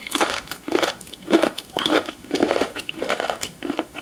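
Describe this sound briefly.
Close-miked chewing and biting of raw seafood.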